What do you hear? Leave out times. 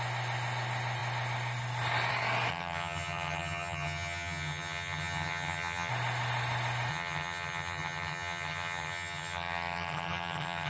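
Hydraulic pump of a 1/14 scale RC hydraulic excavator running with a steady hum. Several times a brighter hiss swells and the pitch shifts as the control valve is worked to move the boom, stick and bucket under load.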